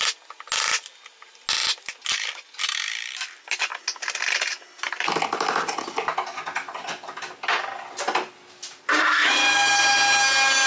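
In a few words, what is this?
planer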